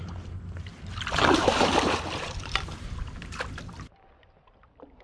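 Hooked largemouth bass thrashing and splashing at the water's surface beside a kayak as it fights the line, with a loud burst of splashing about a second in. A steady low rumble lies under it and cuts off suddenly about four seconds in.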